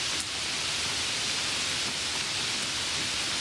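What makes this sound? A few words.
rain noise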